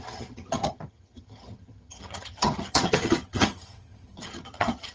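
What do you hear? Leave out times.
Metal pots and lids knocking and clattering as they are set onto a cabinet shelf, in several bursts of handling with short quiet gaps between.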